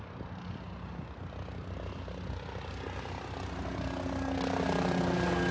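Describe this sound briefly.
Helicopter flying in and passing low overhead, its rotor and engine drone growing steadily louder.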